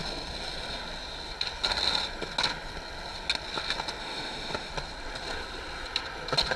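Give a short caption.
Skateboard wheels rolling on concrete and asphalt, with a string of sharp clacks from the board popping and landing.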